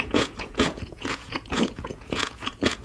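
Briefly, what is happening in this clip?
Close-miked eating sounds.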